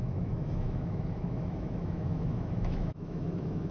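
Car road and engine noise heard from inside a moving car's cabin: a steady low rumble, with a brief sudden drop about three seconds in.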